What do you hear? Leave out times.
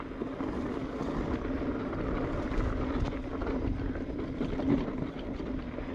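A 2021 Specialized Stumpjumper EVO Comp 29 mountain bike rolling steadily down a dirt trail: tyre and wind noise with a constant hum, and knocks as the bike rattles over bumps.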